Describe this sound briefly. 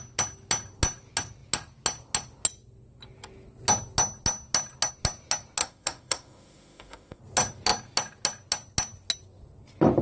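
Hammer striking a metal drift punch against the gland nut of a Woods BK-7500 backhoe boom cylinder held in a vise, driving the stuck nut round to back it off.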